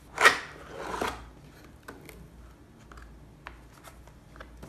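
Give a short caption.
Plastic packaging crinkling and rustling as a parcel is unwrapped and a cardboard box is opened.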